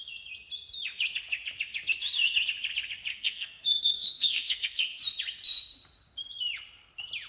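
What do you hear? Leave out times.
Human imitation of birdsong made with the mouth: rapid chirps, tweets and twittering trills in short phrases with brief pauses between them.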